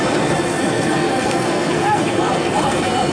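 Distant voices shouting encouragement, several short calls in the second half, over a steady background rumble with a constant low hum.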